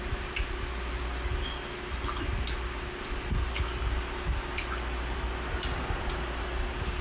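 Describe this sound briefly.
A person chewing and eating green mango with shrimp paste by hand: wet mouth sounds and scattered small clicks, over a steady low hum.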